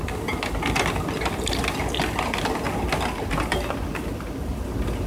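Rain tapping on a window pane: a scatter of small irregular ticks over a low steady rumble.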